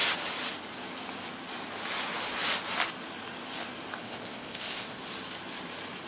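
Low steady hiss with a few short, soft rustles, the loudest right at the start.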